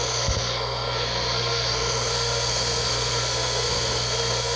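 Goulds water pump motor running steadily with a constant hum, pumping against shut-off water so the pressure builds toward its deadhead point. A single brief knock sounds about half a second in.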